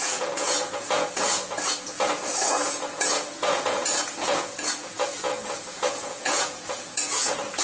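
Metal spatula scraping round a metal kadai as garlic and green chillies are stirred while frying in hot oil: rhythmic strokes about two a second over a steady sizzle.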